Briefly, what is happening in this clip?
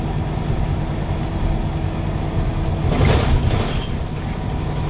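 Scania K280UB city bus heard from inside the cabin while driving along the road: a steady engine and drivetrain hum with road noise.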